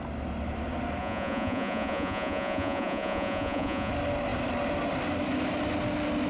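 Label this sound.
diesel train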